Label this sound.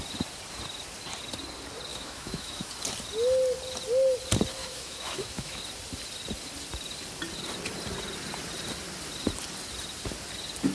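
owl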